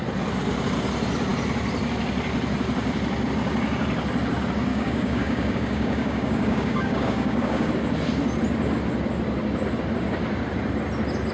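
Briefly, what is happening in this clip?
Diesel switching locomotive working in a rail yard.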